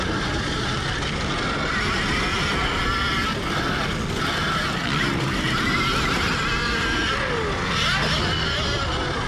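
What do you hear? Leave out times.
Alta Redshift MXR electric dirt bike's motor whining, its pitch rising and falling again and again with the throttle, over a steady rush of wind noise.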